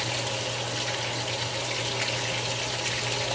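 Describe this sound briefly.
Shrimp and zucchini frying in a pan of hot oil: a steady sizzle.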